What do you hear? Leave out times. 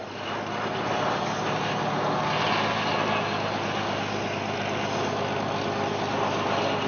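Engine of the forklift-type machine holding the sandbag, running steadily.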